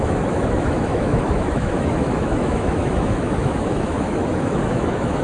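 Steady wash of surf breaking on a sandy beach, with wind buffeting the microphone.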